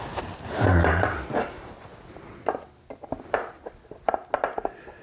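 Screw being driven into a wooden drawer front with a hand Phillips screwdriver: quick, irregular clicking and creaking as the screw turns, thickening near the end. A louder handling noise comes about half a second in.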